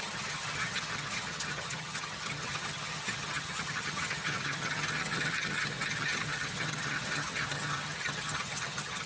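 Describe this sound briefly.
Spinning fishing reel being cranked to wind on line from a line-winder spool: a steady, fast whirring rattle of the reel's gearing.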